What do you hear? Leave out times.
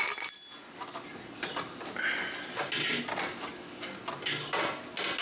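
Handling noise from the plastic clips, wiring and metal brackets on a BMW E36 radiator support being worked loose by hand: an irregular run of clicks, knocks and clinks.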